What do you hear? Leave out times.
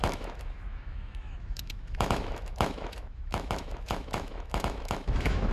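Black-powder rifle-muskets firing blank charges in a reenactment battle volley: many separate shots at irregular spacing, some sharp and close, others farther off.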